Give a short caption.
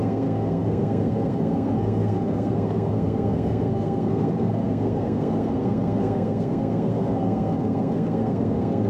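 Steady cabin drone of a Bombardier CRJ900ER climbing after take-off: its rear-mounted General Electric CF34 turbofans and the rush of air, heard from a window seat, even and unchanging, with a few steady hums running through it.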